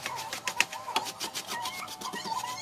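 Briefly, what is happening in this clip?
A brush scrubbing caked dust off a TV's main circuit board.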